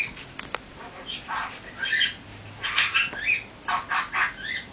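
Budgerigar chattering: a quick run of short, high chirps and squawks, coming thicker from about halfway through.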